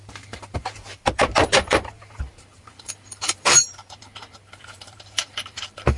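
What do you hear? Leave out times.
Metal hardware and wooden parts being handled and set down on a wooden workbench.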